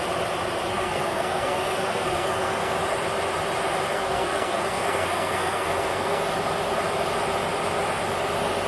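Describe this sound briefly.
Steady cabin noise of a vehicle driving at highway speed: engine hum with tyre and wind noise, unchanging throughout.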